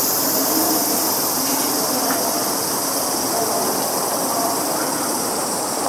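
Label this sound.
cicada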